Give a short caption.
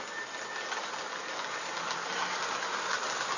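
Model railway locomotive running on the layout, its electric motor whirring steadily with a high whine and the wheels rattling on the track.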